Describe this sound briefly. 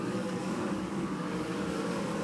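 A field of winged sprint cars' engines running together as the pack circles a dirt oval, loud and steady.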